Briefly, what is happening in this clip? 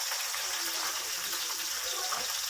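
Steady hiss of water spinach sizzling in hot oil as it is stir-fried in a wok.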